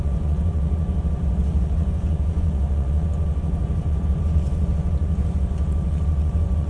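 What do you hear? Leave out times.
A fishing boat's engine running steadily: a constant low drone with a thin, unchanging whine above it.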